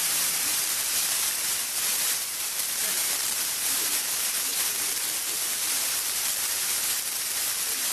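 Steady hiss of noise, with a few faint, brief voice-like sounds under it.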